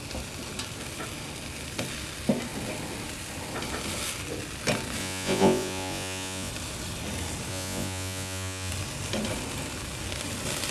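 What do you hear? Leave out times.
Marinated pork neck sizzling on the grate of a charcoal kettle grill: a steady, fairly quiet hiss with scattered crackles and pops of spitting fat.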